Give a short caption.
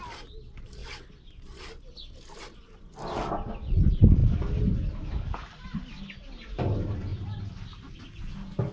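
Sheep of the flock bleating: a few separate quavering calls.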